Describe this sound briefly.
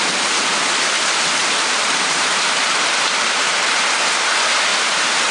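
Steady rain pouring down during a thunderstorm, an even hiss without a break.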